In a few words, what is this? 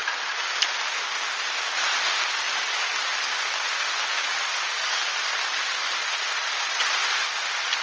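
blowtorch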